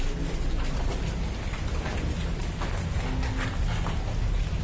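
Rain pattering steadily: a dense, even patter of many small drops.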